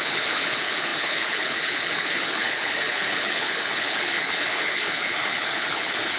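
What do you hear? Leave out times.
An ATR 42-500's Pratt & Whitney PW127E turboprop engines running on the apron: a steady loud whine.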